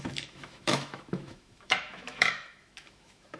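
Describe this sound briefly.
Hands handling a cardboard gift box during wrapping: an irregular string of taps, scrapes and rustles.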